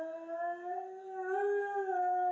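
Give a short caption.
Beagle howling.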